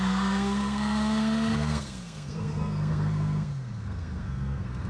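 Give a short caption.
Turbocharged three-rotor rotary engine of a Mazda RX-7 pulling hard under boost, heard from inside the cabin.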